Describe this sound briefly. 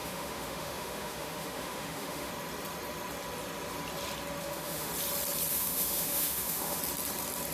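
Sliced onions sizzling steadily in a frying pan on a stove burner.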